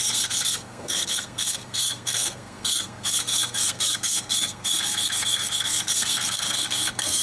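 New 25 kg throttle/brake servo on a nitro RC truck whirring in short repeated bursts as it is driven back and forth from the transmitter, then buzzing more continuously over the last few seconds. It is the bench test of a replacement servo, and the servo responds and works.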